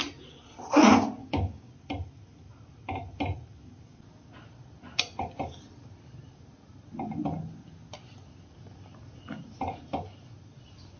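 Metal spatula knocking and scraping against a metal pan of simmering milk while stirring, in a dozen or so irregular clinks and short scrapes.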